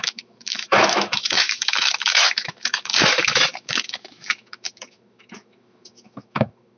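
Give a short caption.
Cardboard trading-card box being opened and its paper packing handled: irregular tearing, scraping and crinkling, with a few sharp clicks.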